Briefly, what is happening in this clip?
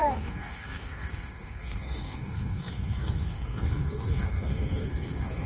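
Insects chirping in a steady, evenly pulsed high chorus.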